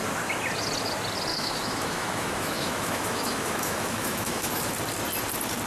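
Rural outdoor ambience: a steady hiss of open air, with a few short bird chirps about half a second in and quick, faint, very high ticks through the second half.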